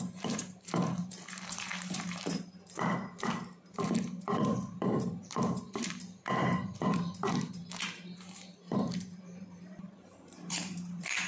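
Wooden pestle pounding okra chutney in a stone mortar: dull, regular strikes about two a second that stop about eight and a half seconds in. Near the end a steel spoon scrapes and clinks against the stone, over a steady low hum.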